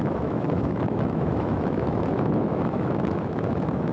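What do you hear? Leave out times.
Steady wind rush buffeting the microphone on a moving motorcycle, with the motorcycle's engine running underneath.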